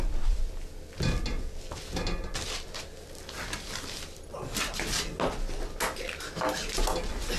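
Irregular knocks, scrapes and creaks of a heavy timber beam being hauled up through a floor opening on ropes.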